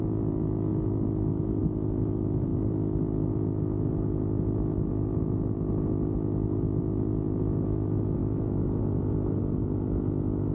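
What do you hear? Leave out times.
Motorcycle engine running at a steady cruising speed.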